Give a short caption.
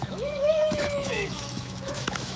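Rottweiler whining eagerly while held before being sent over a jump.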